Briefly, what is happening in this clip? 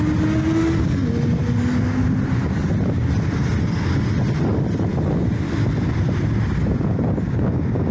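Steady road traffic: cars, vans and buses passing on a multi-lane road below, with wind on the microphone.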